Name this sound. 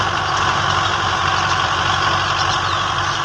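tractor engine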